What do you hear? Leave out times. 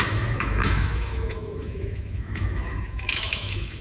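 Band-type piston ring compressor being tightened around a ringed piston with its ratchet key. There are a few light clicks.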